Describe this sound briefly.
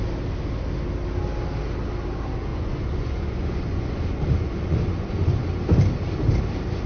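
Steady low rumble of road and engine noise inside a car cruising at highway speed.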